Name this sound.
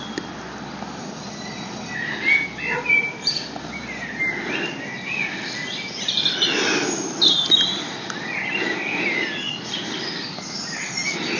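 bird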